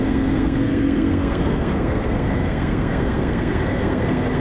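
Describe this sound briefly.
Yamaha TW200's air-cooled single-cylinder four-stroke engine running steadily at road cruising speed, heard from the rider's seat.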